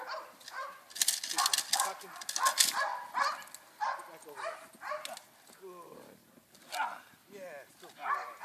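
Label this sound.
dog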